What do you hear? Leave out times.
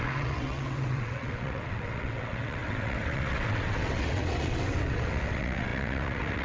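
A vehicle engine runs with a low, steady drone that swells and eases several times.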